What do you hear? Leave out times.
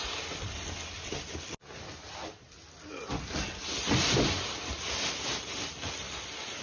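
Bags of livestock feed being emptied.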